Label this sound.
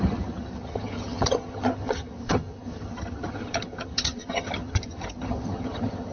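plastic trim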